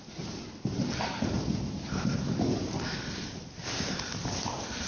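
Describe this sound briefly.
Hoofbeats of horses cantering loose over the soft sand footing of an indoor riding arena.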